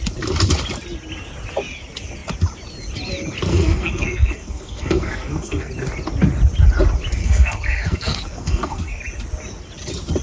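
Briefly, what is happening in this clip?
Large predators feeding on a buffalo carcass, heard faintly as irregular low bursts of chewing and tearing. Faint bird chirps and a steady high hum sit behind it.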